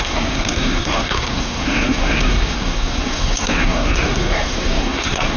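Scattered sharp clicks of a computer mouse and keyboard, the loudest coming as two quick pairs about three and five seconds in, over faint room tone.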